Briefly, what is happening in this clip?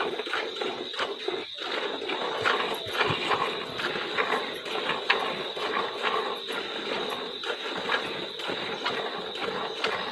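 Hand-milking a cow: repeated squirts of milk from the teats hitting the milk in a plastic bucket, one after another.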